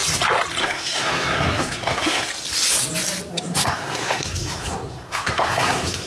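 Water splashing in a plastic bucket and on a wet dog's coat as it is scooped up and rubbed in by hand, in irregular bursts, with the dog panting.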